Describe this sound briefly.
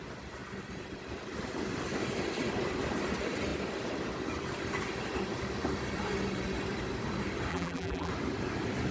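Tank cars of a CSX freight train rolling past, steel wheels running on the rails in a steady low rumble.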